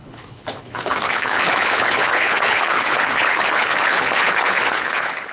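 Audience applauding, starting about a second in and fading out just before the end.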